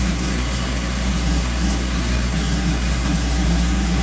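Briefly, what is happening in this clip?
Steady electrical hum with many overtones over a faint even hiss, with no change and no other events.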